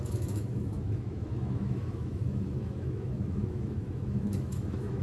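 A steady, loud low rumble of engines running, with no clear rise or fall.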